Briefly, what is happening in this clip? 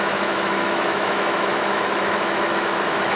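An engine running at a steady speed, a constant drone with a few steady hum tones.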